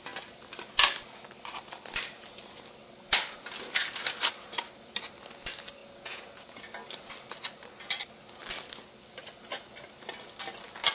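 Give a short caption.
Thin metal sheets being handled and cut: irregular crinkling clicks and clatters.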